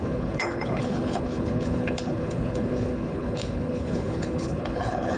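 Light clicks and clinks of a glass graduated cylinder and a plastic lid as the cylinder is emptied into a styrofoam-cup calorimeter and the cup is capped again, the sharpest clink with a brief ring about half a second in. A steady low hum runs underneath.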